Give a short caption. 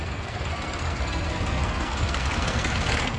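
Diesel tractor engine running steadily as the tractor drives slowly past close by.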